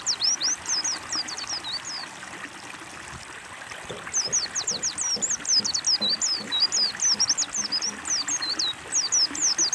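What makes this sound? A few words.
white-eye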